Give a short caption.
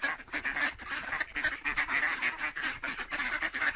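Ducks quacking.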